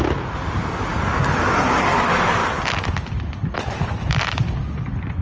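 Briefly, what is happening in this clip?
Fireworks going off: scattered sharp bangs and pops.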